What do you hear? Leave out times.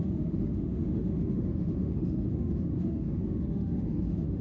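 Boeing 737-800's CFM56 jet engines heard from inside the cabin over the wing while the airliner rolls along the runway.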